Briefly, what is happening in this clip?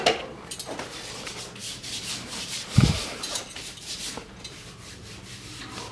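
Rubbing and scraping handling noise from a phone's microphone as the phone is moved about in the hand, irregular and scratchy.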